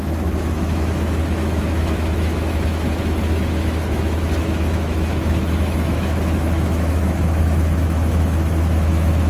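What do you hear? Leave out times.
John Deere 1188 combine harvester's diesel engine running steadily, with a constant low hum.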